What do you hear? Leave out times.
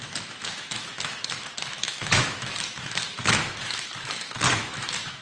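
Group of dancers doing traditional Newfoundland/Irish tap dancing in hard shoes on a wooden floor: fast, rhythmic tapping of many feet.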